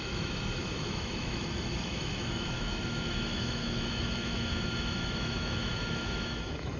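1991 Trane XE1000 Weathertron heat pump outdoor unit running in cooling mode: the condenser fan and compressor give a steady whoosh and hum, with a few steady high tones. Near the end the high tones stop and the sound drops slightly.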